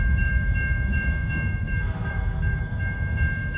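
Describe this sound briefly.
Railroad crossing bell ringing in a rapid, even rhythm over the low rumble of a double-stack container freight train rolling past.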